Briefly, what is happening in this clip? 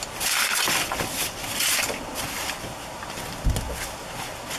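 Paper scraps being handled and pressed onto a journal page.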